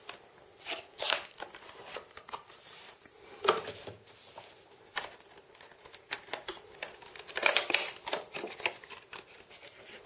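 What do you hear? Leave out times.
Cardboard box and clear plastic blister pack being handled and opened: irregular clicks, crackles and scrapes of card and stiff plastic.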